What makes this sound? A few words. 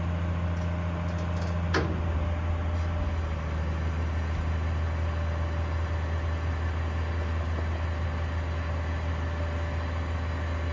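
dump truck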